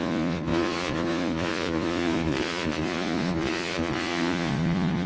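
Loud modified car exhaust with an engine being revved hard in repeated throttle blips, its pitch climbing and dropping again and again.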